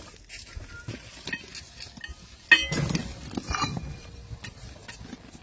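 Metal clinking and knocking at a hand-operated screw press, with one sharp metallic clank about halfway through and a short clatter of lighter knocks just after it.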